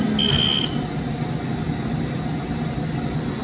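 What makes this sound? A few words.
spindle motor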